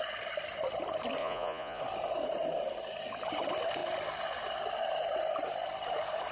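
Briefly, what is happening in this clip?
Underwater water noise picked up by a submerged camera: a steady, muffled wash of moving water with scattered faint clicks.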